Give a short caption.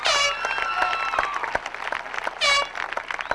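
Audience clapping and cheering for a graduate.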